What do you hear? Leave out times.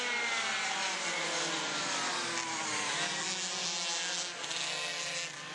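Several racing pocket bikes' small two-stroke engines running at high revs, the overlapping pitches rising and falling as the bikes take corners and pass by.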